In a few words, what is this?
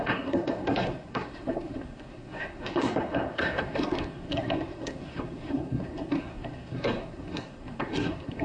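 ink cartridge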